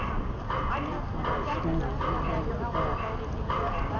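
Indistinct voices of spectators and players at an outdoor soccer game, with a soft sound repeating a little more than once a second over a steady low rumble.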